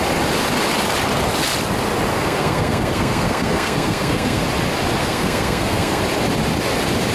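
Small surf waves breaking and foaming water rushing around the microphone in the shallows, a steady wash of noise. Wind buffets the microphone underneath it.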